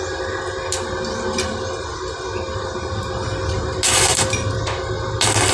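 Stick (arc) welder tack-welding a steel angle-bar frame: two short bursts of arc welding about a second and a half apart, each lasting about half a second, over a faint steady hum.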